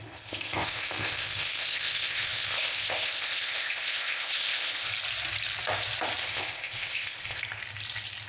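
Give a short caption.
Marinated soya chunks sizzling as they shallow-fry in hot oil in a frying pan, with a steel spoon knocking against the pan as pieces are dropped in and turned.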